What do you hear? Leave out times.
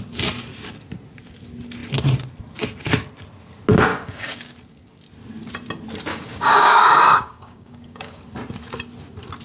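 Knife cutting raw beef tongue on a plastic cutting board.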